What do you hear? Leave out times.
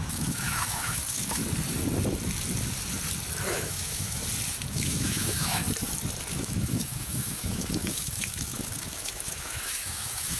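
Water spraying from a pistol-grip garden hose nozzle onto a skinned rabbit carcass and splashing onto the grass, steady with small changes as the spray is moved, over a low rumble.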